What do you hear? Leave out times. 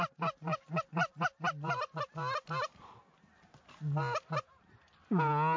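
Goose calling.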